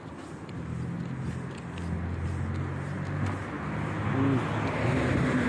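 A car driving up the road towards the microphone, its engine hum and tyre noise growing steadily louder.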